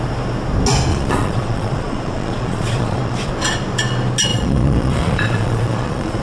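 Metal utensils and a frying pan clinking against plates and dishes during plating: a handful of sharp clinks spread out, the loudest about four and a half seconds in, with a dull knock just after, over a steady low hum.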